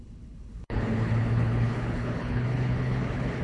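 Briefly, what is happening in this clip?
A few light clicks and rattles of plastic-packaged action figures being handled on a store pegboard.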